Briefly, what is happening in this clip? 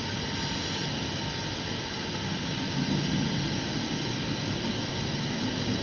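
Steam hissing steadily from a standing steam locomotive in steam.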